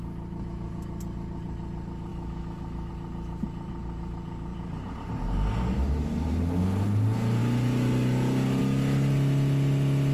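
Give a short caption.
2018 LDV V80 van's 2.5-litre four-cylinder turbo-diesel engine idling steadily.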